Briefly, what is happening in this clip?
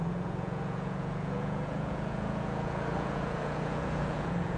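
A 1970 Plymouth Cuda's 383 V8 accelerating through the gears, heard from inside the cabin.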